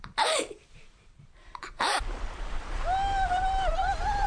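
A girl's short laughing shriek, then wind rumbling on the microphone and a high wavering 'ooo' tone that slides up and down.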